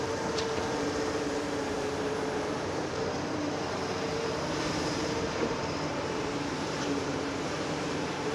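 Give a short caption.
Heavy diesel construction machinery running steadily.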